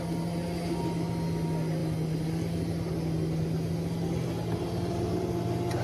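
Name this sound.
blender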